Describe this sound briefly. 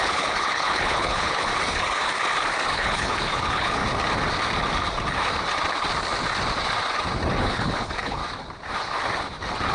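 Wind rushing over the microphone, with skis sliding on snow as a traction kite tows the skier uphill.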